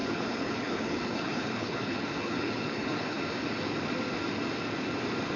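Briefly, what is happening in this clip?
Jet airliner cabin noise on the landing approach: engines and rushing airflow heard from inside the cabin, steady and even, with a faint high whine.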